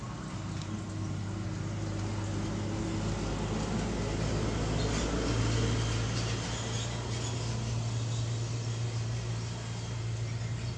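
Steady low machine hum, getting louder toward the middle and easing off near the end.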